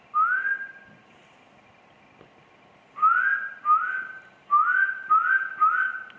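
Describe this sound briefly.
Icom IC-7000 HF transceiver's speaker receiving the 40-metre band in lower sideband.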